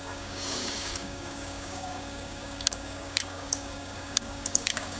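Computer mouse clicking, a run of sharp clicks in the second half, over a steady electrical hum, with a short soft hiss about half a second in.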